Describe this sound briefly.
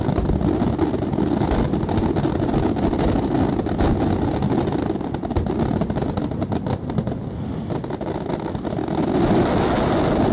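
Aerial fireworks firing a dense, continuous barrage: rapid overlapping shell bursts and crackle run together into a steady rumble.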